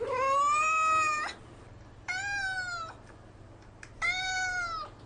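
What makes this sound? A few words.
kitten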